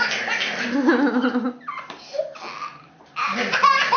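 A toddler laughing hard, in a long stretch of laughter for the first couple of seconds and again from about three and a half seconds in.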